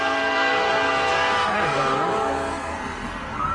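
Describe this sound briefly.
Canadian National freight locomotive's chime horn sounding the grade-crossing signal: two long blasts, a short one and a final long one, over the low rumble of the approaching train.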